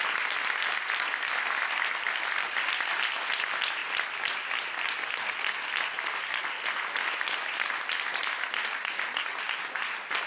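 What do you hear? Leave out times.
Audience applauding.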